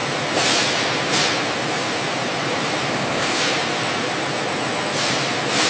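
Gloved hands pressing and smoothing a mesh liner and foam padding onto a boot panel, heard as about five soft swishes over steady background noise.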